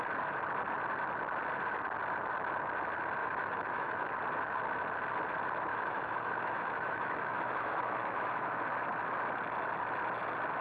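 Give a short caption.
Two-stroke moped engine running at a steady cruising speed, heard from on board while riding. It makes an even, high-pitched drone that holds one pitch throughout, with no shifts or revving.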